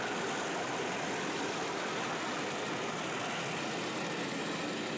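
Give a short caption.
Passenger train pulling away: coach wheels rolling on the rails.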